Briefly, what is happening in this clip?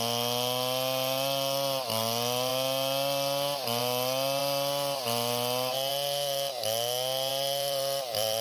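Stihl chainsaw ripping lengthwise along a large log.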